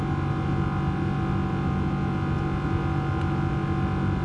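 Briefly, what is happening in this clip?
Cabin noise of a Boeing 777-300 climbing after takeoff, heard at a window seat beside the engine: a steady turbofan drone and rushing air with several constant tones held over it.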